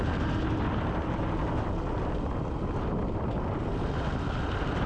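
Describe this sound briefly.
Steady, loud wind buffeting the microphone on the move, with a faint tone underneath that slowly rises and falls.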